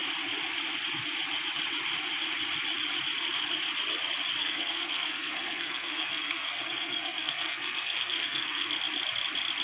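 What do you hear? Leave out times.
Water rushing steadily along a narrow channel.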